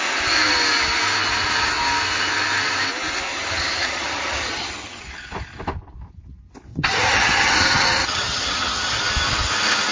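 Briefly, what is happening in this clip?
An electric angle grinder cuts and grinds steel. Its motor whine dips and recovers as the disc bites into the metal.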